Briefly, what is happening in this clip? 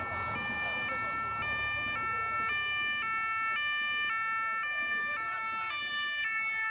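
Motorcade escort siren approaching and passing. It begins as a fast warble.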